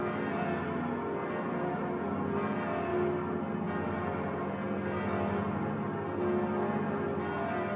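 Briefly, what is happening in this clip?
The swinging bells of Notre-Dame de Paris, bourdons included, ringing together in full peal. Many bells strike in quick overlapping succession, so the deep hum and the higher tones blend into one continuous, unbroken sound.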